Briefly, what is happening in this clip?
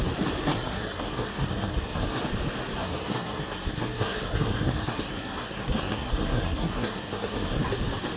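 Train running along the track, heard from inside a moving carriage: a steady rumble of wheels on rails with scattered clacks.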